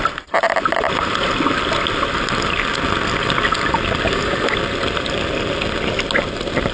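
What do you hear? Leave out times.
Underwater sound picked up by a camera in its waterproof housing: a steady muffled hiss with scattered small clicks.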